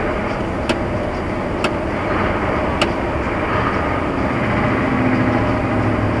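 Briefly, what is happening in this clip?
Car driving noise: a steady rumble of engine and tyres.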